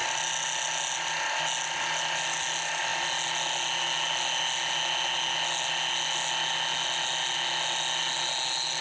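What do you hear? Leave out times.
Milling machine spindle driving a 5/8-inch end mill through a steady cut, milling a flat on the tang of an MT3 taper arbor under flood coolant. It makes an even whine with several steady high tones.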